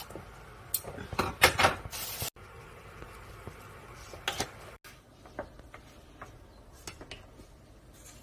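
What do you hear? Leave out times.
Scattered light clicks and knocks of tableware at a meal.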